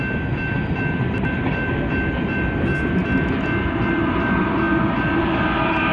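BNSF coal train rolling past close by: the hopper cars rumble and clack over the rails, then the rear diesel locomotives come by and their engine sound rises in the mix from about three and a half seconds in. A steady high-pitched tone runs over the rumble throughout.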